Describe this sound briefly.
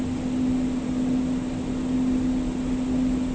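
Cabin of a Siemens S200 light rail car in motion: a steady low hum throughout.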